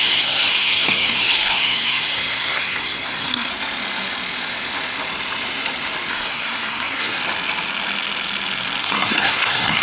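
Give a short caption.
Rivarossi model streetcar's small electric motor and gear train whirring with a fine rapid ticking as the tram runs along the track.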